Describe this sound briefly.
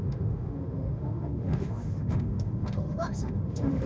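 Steady low rumble of a car's engine and road noise heard inside the cabin while driving in traffic, with faint voices in the background.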